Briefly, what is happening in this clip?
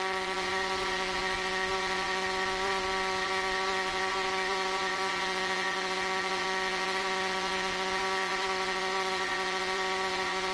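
Electric motor and propeller of a foam RC plane running at a steady throttle, heard from the onboard camera: a loud, constant whine of unchanging pitch over low wind rumble.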